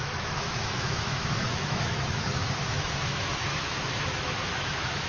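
Stream water tumbling over a small drop: a steady, loud, even rush of water.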